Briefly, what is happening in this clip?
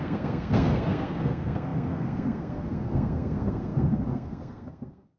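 Thunder.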